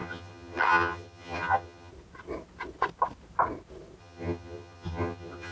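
Kitchen knife cutting rinded goat's cheese on a plastic chopping board: one sharper scrape about half a second in, then a run of light, irregular taps as the blade meets the board.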